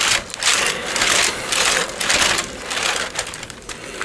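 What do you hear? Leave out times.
Plastic LEGO plates of a flexible waving-square sculpture clicking and rattling against one another as the stack is bent and twisted by hand, with three sharper knocks.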